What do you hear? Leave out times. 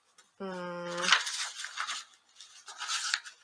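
Pages of a hardback book being opened and leafed through, a dry papery rustle in several irregular bursts.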